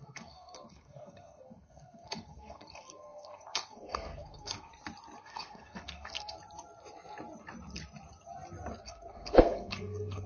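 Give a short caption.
Eating by hand: fingers mixing rice and curry on plates, with chewing and lip smacks, heard as scattered small wet clicks and squishes.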